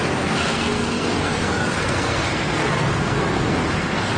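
Steady road traffic, motor scooters passing on the roadway.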